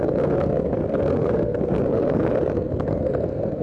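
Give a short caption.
Suzuki GS500E's air-cooled parallel-twin engine running steadily at road speed, mixed with heavy wind noise on the helmet-mounted microphone. The level eases slightly a few times.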